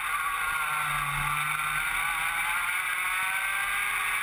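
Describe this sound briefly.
Rotax Max 125cc two-stroke kart engine at racing speed, its pitch dropping under braking into corners and climbing again on the straights, over and over.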